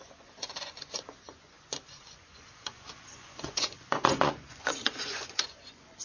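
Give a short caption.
Small metal parts clicking and clinking on a wooden tabletop as screws and hacksaw blades are handled by hand.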